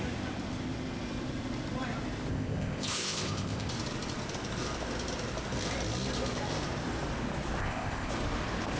Walking through a flock of pigeons and around of the town square.
Nerja, Málaga, Spain, 4 December 2007, 17:01